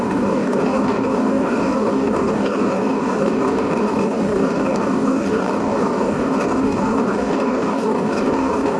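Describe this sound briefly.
Steady humming and whirring of a Flevotrike recumbent tricycle rolling along the road at an even pace, unchanged throughout.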